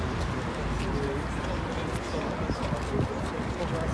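Crowd of people talking at once: an indistinct chatter of many voices with no single speaker standing out, over a steady low rumble.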